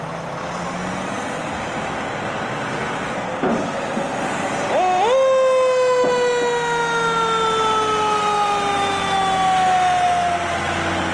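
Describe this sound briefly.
Fire truck's diesel engine running as the ladder truck pulls out.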